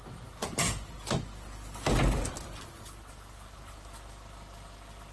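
Two sharp latch clicks, then a heavy slam about one and a half seconds in as a door on a Toyota Hilux double-cab pickup is shut. A steady low hum follows.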